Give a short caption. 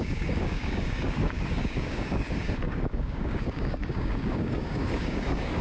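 Wind buffeting the microphone of an action camera during a mountain bike ride on a dry, loose dirt trail, mixed with the steady noise of the tyres on the dirt and many small rattles and knocks from the bike.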